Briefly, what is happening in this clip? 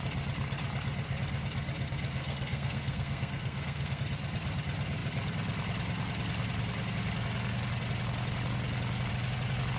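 Radial engine of a 1920s Travel Air biplane idling steadily just after a hand-propped start, with small shifts in speed.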